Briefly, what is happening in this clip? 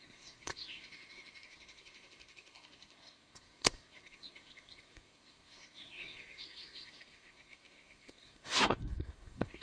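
Night chorus of small calling animals: short high chirps and fast buzzy trills repeating on and off.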